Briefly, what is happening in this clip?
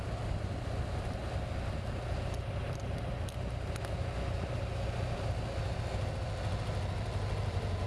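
BMW boxer-twin touring motorcycle engine droning steadily at cruising speed, with wind rushing over the bike-mounted microphone.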